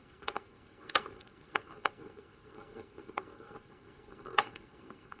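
A small screwdriver driving a screw with its ferrule into a floppy disk drive's metal chassis: a few scattered clicks of metal on metal.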